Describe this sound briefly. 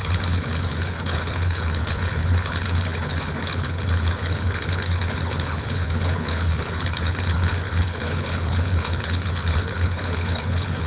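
Custom CoreXY 3D printer printing a Benchy at high speed (around 600 mm/s with 80k acceleration): its stepper motors and belts buzz and whir in quick, constantly changing bursts as the print head darts back and forth, over a steady low hum.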